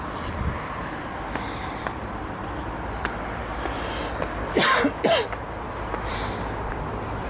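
Two quick coughs, close and loud, about five seconds in, over steady traffic noise and footsteps on a path.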